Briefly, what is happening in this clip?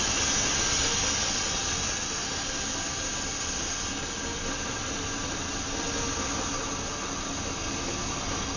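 ET22 electric freight locomotive running at speed, heard from inside its cab: a steady rumble and hiss of wheels on rail and running gear, with a faint steady hum of the traction equipment.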